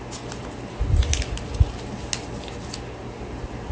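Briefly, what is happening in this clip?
Paper being handled and set down on a wooden tabletop: a few scattered light clicks and rustles.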